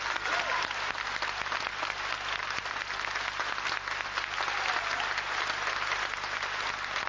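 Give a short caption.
A large concert audience applauding, a dense and steady clapping that fills the hall.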